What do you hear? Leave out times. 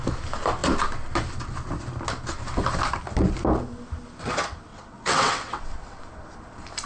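Plastic wrapping being torn and crinkled by hand as a trading-card hobby box and its pack are opened. There are irregular crackles and a few sharper snaps and knocks of handling.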